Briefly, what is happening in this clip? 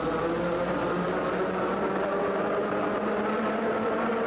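Electric interurban railcar running through a tunnel: a steady rumbling noise with a few constant tones that holds unchanged throughout.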